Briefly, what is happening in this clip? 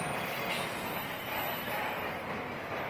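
Union Pacific intermodal freight train rolling past: a steady rumble and rattle of steel wheels and cars on the rail, with short high-pitched wheel squeals breaking in now and then, the flange squeal of wheels taking the curve where the train merges onto the line.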